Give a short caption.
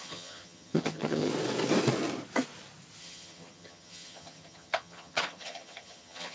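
Rustling handling noise.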